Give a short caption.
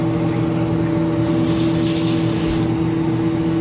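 Steady hum of a running kitchen appliance, holding a constant pitch.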